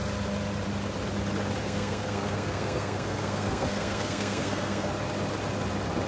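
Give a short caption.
Sherp ATV's diesel engine running steadily as the vehicle drives through shallow marsh water.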